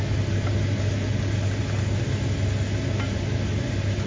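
Diced onions sizzling softly in a stainless steel pan as they are stirred with a wooden spatula, over a steady low kitchen hum that is the loudest sound.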